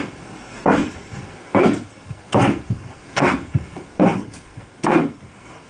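Loose, well-worn wooden clogs knocking, about one sharp wooden knock a second, then a quick run of several knocks near the end.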